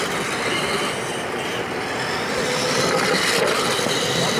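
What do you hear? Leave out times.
Radio-controlled monster trucks driving over a dirt track with ramps: steady running noise broken by a series of sharp knocks as the trucks bounce and land.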